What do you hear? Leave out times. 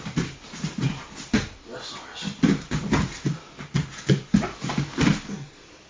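Grapplers scuffling and thudding on a foam mat, with heavy panting breaths.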